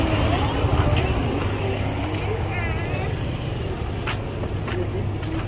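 A vehicle engine idling with a steady low rumble that eases slightly, under faint background voices. A few sharp clicks come in the second half.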